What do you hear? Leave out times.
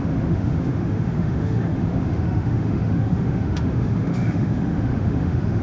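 Steady, even rumble of a jet airliner's cabin in flight, from the engines and the air rushing past the fuselage, heard from a window seat beside the engine.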